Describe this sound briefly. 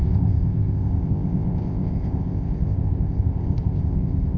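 Steady low rumble inside a parked large SUV's cabin with its engine idling, with a few faint clicks.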